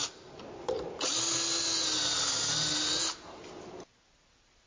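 DeWalt cordless drill boring pocket holes in a pine frame piece through a pocket-hole jig. A short run stops, a sharp click follows about a second in, then a second steady run of about two seconds winds down.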